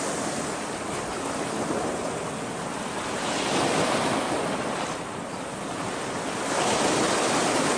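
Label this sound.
ocean waves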